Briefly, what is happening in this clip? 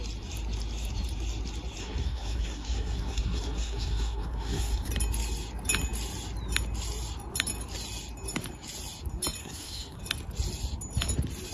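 Fly line being retrieved by hand, a soft rubbing of the line through the fingers and rod rings.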